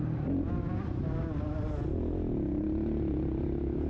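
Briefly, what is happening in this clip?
Husqvarna FC 450's single-cylinder four-stroke motocross engine under hard riding, its pitch repeatedly rising and falling as the throttle is opened and shut.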